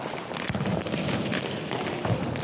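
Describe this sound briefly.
Indoor futsal in a sports hall.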